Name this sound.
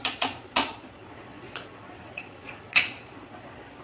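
knocking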